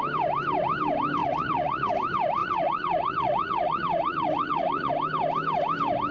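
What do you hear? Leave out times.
Police siren in its fast yelp mode.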